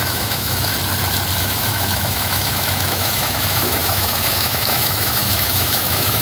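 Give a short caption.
Jet fountain's water splashing into its basin, a steady hiss, over a low rumble.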